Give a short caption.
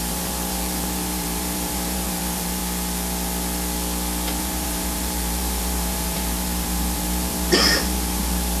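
Steady hiss and electrical hum.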